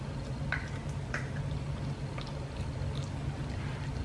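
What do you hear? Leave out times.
Cavachon puppy eating dry kibble out of a hand: a few faint, irregular crunches and mouth clicks over a low steady hum.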